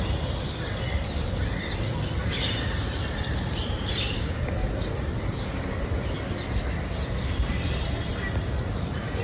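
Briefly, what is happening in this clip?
Outdoor ambience of birds calling, short scattered calls throughout, over a steady low background rumble.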